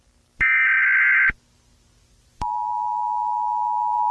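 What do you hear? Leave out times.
Emergency Alert System-style alarm: two short buzzy data bursts of the header.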